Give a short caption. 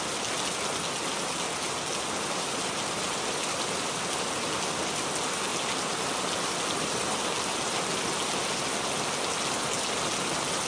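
Steady sizzle of sliced garlic and red chilies sautéing in oil in a wok, with a few faint ticks.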